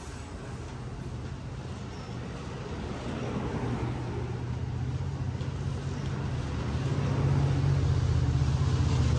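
Capitol Corridor passenger train pulling out, its bilevel cars rolling past with steady wheel-on-rail noise that grows louder. A deep diesel engine drone swells over the last few seconds as the train's rear locomotive, a Caltrans F59PHI, draws near.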